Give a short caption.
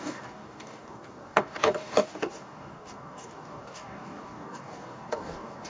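Hands rubbing and handling a plastic engine cover as it is fitted back over the engine. There are scattered light clicks and knocks.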